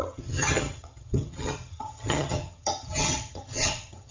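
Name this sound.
woodworking hand tool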